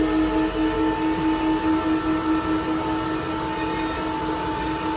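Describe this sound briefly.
4-axis CNC wood router spindles running with a steady high whine while cutting blocks of wood.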